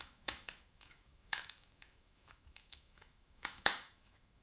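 Slime being squeezed and torn apart by hands, giving faint, irregular crackles and snaps.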